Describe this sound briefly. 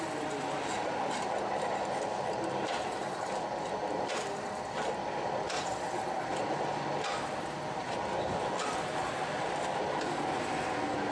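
Electric drill running steadily while its bit bores through a metal plate.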